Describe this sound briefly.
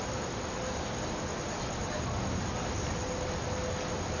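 Crickets trilling in one steady high-pitched tone, over a low rumble that swells and fades a few times.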